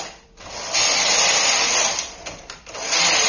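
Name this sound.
knitting machine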